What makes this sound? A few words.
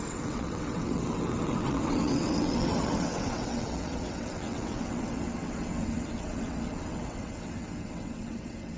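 truck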